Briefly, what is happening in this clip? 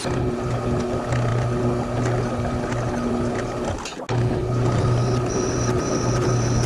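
A string of metalworking sounds.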